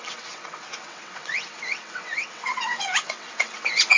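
Marker squeaking against the wedges of a prize wheel as new labels are written, in many short rising chirps with a few sharp taps.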